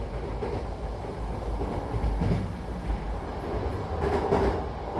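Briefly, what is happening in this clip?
Hankyu commuter train running, heard from inside the car: a steady rumble of the running gear, with the wheels clacking over rail joints in several short clusters.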